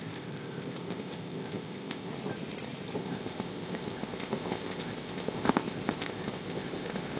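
Wood campfire crackling: a quiet, steady rush of burning logs with frequent small crackles and pops, two sharper pops about a second in and just before six seconds.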